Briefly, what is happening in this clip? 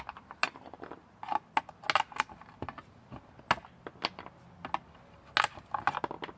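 Screwdriver prying plastic connector guide shrouds off the pins of a circuit board: a rapid, irregular run of sharp plastic and metal clicks and snaps.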